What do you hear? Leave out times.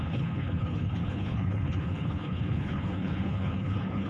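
Bus diesel engine running steadily under load, heard from inside the cab.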